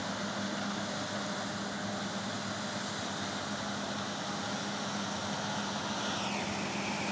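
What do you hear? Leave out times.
Diesel engines of Caterpillar D10N bulldozers and 651E scrapers working together, making a loud, steady heavy-machine drone.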